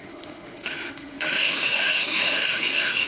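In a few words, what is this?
spoon stirring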